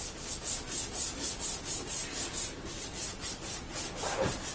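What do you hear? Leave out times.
Hand-held Rain-X abrasive polishing pad wet-sanding a yellowed plastic headlight lens with lubricant, in quick back-and-forth diagonal strokes.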